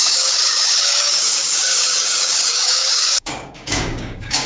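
Angle grinder grinding metal: a loud, steady hiss with a high whine, cutting off abruptly about three and a half seconds in. Short, fainter rushes of noise follow near the end.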